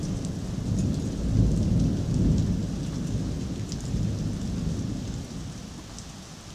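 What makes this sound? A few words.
thunderstorm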